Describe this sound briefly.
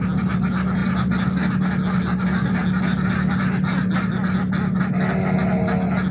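Repeated animal calls in quick succession over a steady low hum.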